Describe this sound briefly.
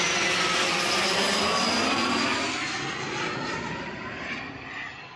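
Dassault/Dornier Alpha Jet passing low overhead on landing approach.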